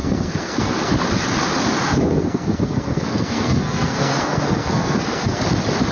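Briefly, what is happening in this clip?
Strong wind buffeting the microphone in gusts, over the wash of choppy water.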